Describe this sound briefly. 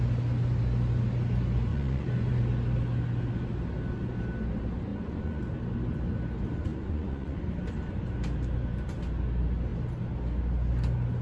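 Steady low hum and rumble inside a 500 Series Shinkansen passenger car.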